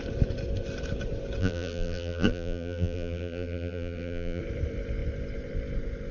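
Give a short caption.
A steady low motor-like hum, with scattered clicks and scrapes of handling.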